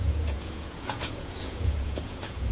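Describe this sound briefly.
Close-miked chewing of a mouthful of chicken fried rice, with scattered sharp clicks and scrapes of a metal spoon scooping rice off a plastic wrapper.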